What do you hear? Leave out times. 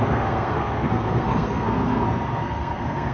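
Kawasaki C151 metro train running between stations, heard from inside the carriage.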